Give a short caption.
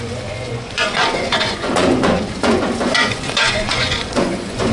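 A long metal spoon stirring and scraping rice and peas in a large aluminium pot, with irregular scrapes and knocks of metal on metal.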